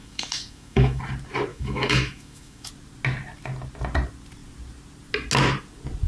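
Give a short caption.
Hands handling small fishing lures and plastic packaging on a wooden table: scattered clicks, taps and brief plastic crinkles.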